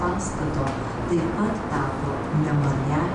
a viewpoint (33 meters in height) on one of the two St. Apostle Matthew church tower